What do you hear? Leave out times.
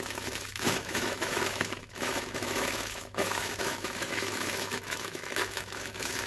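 Clear plastic sponge wrappers crinkling and rustling almost without a break as gloved hands open them and pull out the foam sponges, with a few brief pauses.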